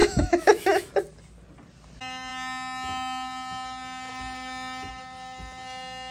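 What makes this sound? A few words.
electric toothbrush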